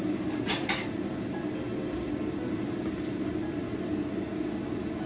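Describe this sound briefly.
Utensils and dishes clinking a few times while food is handled in the kitchen.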